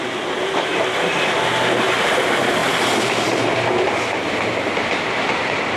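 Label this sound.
steam locomotive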